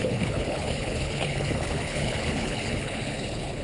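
Steady low motor drone from a fish stocking truck, running evenly with no change.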